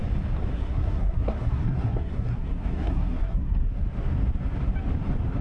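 Passenger train running, heard from an open carriage window: a steady heavy rumble of the coach wheels on the rails, with a few sharp clicks as they cross rail joints.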